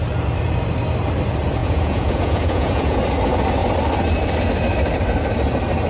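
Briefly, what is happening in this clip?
Double-stack intermodal container train's well cars rolling past: a steady low rumble of steel wheels on rail.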